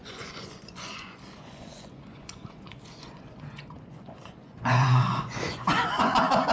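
Soft chewing, biting and mouth sounds of people eating a spicy cooked chicken leg off the bone, with a few small clicks. About four and a half seconds in, a loud wordless vocal sound from a man comes in and breaks into short rapid pulses.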